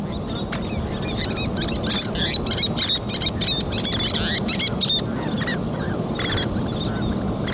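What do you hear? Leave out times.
Least terns calling.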